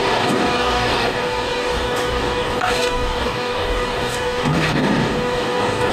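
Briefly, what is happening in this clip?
Metal ladles and a spatula stirring broth and rice cakes in a large aluminium pan.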